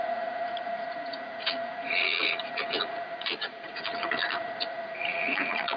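Scattered light plastic clicks and taps as RAM sticks are pressed into the memory slots of a Dell OptiPlex 755 motherboard.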